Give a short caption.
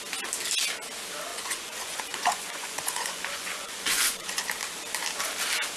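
Irregular light taps, clicks and crinkly rustling of kitchen handling: a paper towel being pulled away, and fried chicken wings and a plastic sauce tub knocking against a plastic bowl.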